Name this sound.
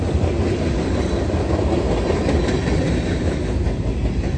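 freight train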